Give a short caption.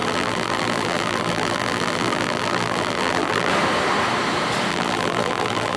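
Industrial machinery running with a steady mechanical noise and a faint steady whine.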